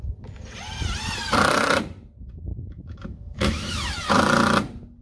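Cordless drill run twice into a pressure-treated pine board, each run lasting a little over a second. The motor whine bends in pitch as it loads up, and each run gets louder just before it stops.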